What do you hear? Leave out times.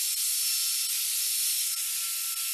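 DeWalt plunge router running at full speed with a steady high whine and hiss, routing a small chamfer around the edge of an end-grain cutting board.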